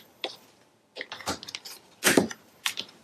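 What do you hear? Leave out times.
An ink pad rubbed along the edges of designer paper, with paper being handled: many short scraping rubs and taps.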